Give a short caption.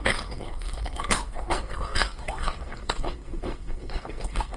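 Close-miked crunching and chewing of crispy deep-fried battered pork (guo bao rou), the crackly batter breaking with each bite.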